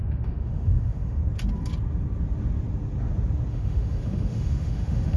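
Tunnel car wash machinery running, heard from inside the car: a steady low rumble, with two sharp clicks about one and a half seconds in, and near the end the hiss of water spray hitting the windshield.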